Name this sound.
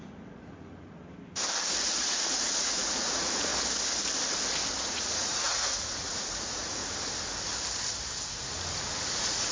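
running water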